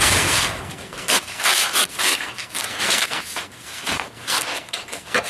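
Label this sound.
carbon fiber cloth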